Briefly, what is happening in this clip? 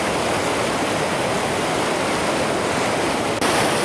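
River rapids rushing steadily, whitewater churning over rocks.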